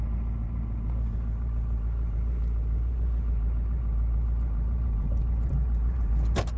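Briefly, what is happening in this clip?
Ford F-350 dually pickup engine running steadily.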